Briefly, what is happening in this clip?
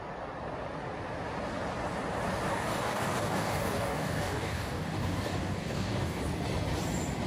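Long freight train passing on an elevated line.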